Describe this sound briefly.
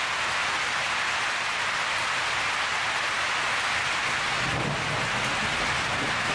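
Steady storm rain hissing.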